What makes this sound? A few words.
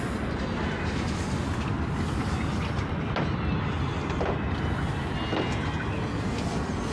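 knocks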